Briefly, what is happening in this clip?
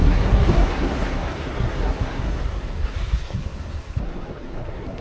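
Water rushing along the hull of a Nicholson 35 sailing yacht running fast through waves, with wind buffeting the microphone.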